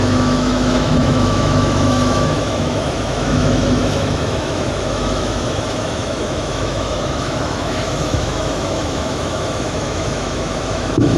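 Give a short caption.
Steady low rumble of a large, crowded hall.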